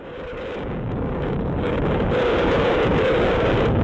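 Wind rushing over the camera microphone, with the running and road noise of a Suzuki Burgman scooter cruising at about 60–70 km/h. It fades in from silence, rising over the first two seconds to a steady level.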